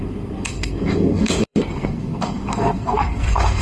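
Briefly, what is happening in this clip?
Hands working an electric scooter's wiring and plastic controller cover: wires rustling and plastic knocking and clicking as the cover is pushed into place.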